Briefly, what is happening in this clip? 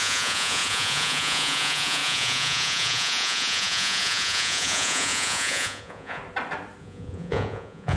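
Compressed-air spray gun hissing steadily as it sprays rust-proofing treatment through a long extension wand.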